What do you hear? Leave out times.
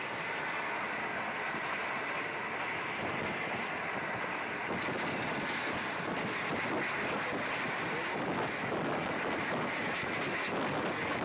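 Passenger train coaches running at speed, heard from an open window: a steady, loud rush of wheels on rails, with some clickety-clack.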